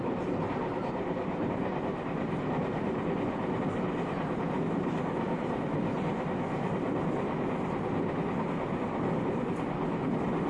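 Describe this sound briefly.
Inside KuMoHa 221-70, the motor car of a JR West 221 series electric multiple unit, while the train runs on the line: a steady rumble from the wheels on the rails, with a few knocks from the wheels over rail joints.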